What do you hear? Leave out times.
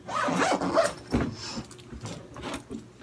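Rustling and scuffling from a small, over-excited dog jumping up at a person's legs: a series of short scrapes.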